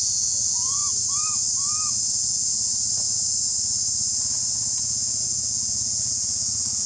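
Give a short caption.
Steady high-pitched chorus of insects, with short chirping calls scattered over it, mostly in twos and threes.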